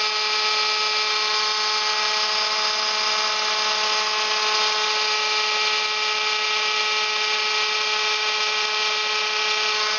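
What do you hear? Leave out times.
ShopBot CNC router spindle, at medium speed (3 of 6), driving a 1/8-inch carbide end mill through steel plate: a loud, continuous ringing whine made of several steady tones.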